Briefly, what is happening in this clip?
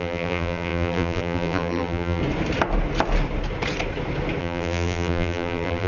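Bricklaying at work: a steel trowel scraping and spreading mortar and bricks being set down with sharp clicks and taps, over a steady mechanical drone.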